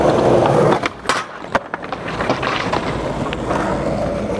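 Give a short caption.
Skateboard wheels rolling over concrete with a steady rumble, broken by several sharp clacks of the boards hitting the ground.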